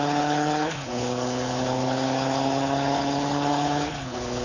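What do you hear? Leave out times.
Motorcycle engine accelerating through the gears.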